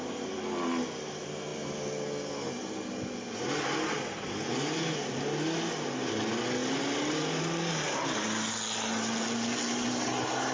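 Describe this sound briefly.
VW Beetle-bodied slalom race car's engine revving up and down again and again as it accelerates and lifts off through cone chicanes.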